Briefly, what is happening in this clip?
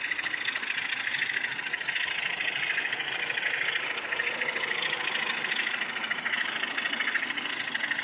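00 gauge model train running along the track, heard close up from the onboard track camera: a steady running noise of wheels and drive with an even pulsing.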